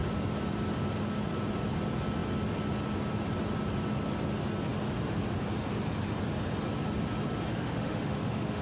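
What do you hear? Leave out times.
Steady machinery drone of a chiller plant room, chilled water pumps and their electric motors running, with a constant hum.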